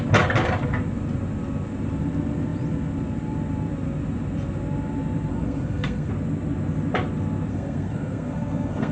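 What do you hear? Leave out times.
JCB 3DX backhoe loader's diesel engine running steadily under working load as the backhoe digs soil and dumps it into a tractor trolley. Scattered clunks and knocks from the bucket, arm and falling soil.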